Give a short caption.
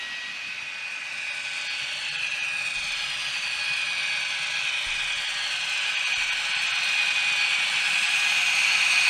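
Diesel locomotive engine sound from a Zimo sound decoder, played through the small loudspeaker of a TT-scale BR 131 model.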